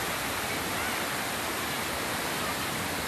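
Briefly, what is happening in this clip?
Heavy overflow water rushing down a wide rocky spillway cascade, a steady, loud rush of falling water.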